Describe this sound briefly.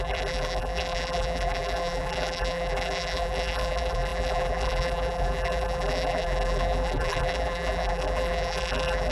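Riding noise of a fixed-gear bicycle on asphalt, heard from a handlebar-mounted action camera.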